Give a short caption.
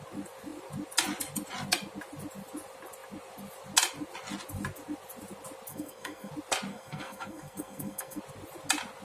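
Knitting needles clicking and tapping together as stitches are worked, a scatter of faint, irregular clicks over low handling noise, with a faint steady hum underneath.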